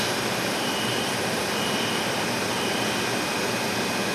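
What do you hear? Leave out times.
Rapid KL LRT train running in alongside the platform.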